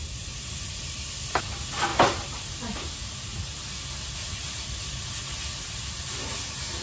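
Raw ground beef sizzling as it hits a hot frying pan, a steady hiss that begins the moment the meat goes in. A few sharp knocks and scrapes come about one and a half seconds in as the meat is worked with tongs.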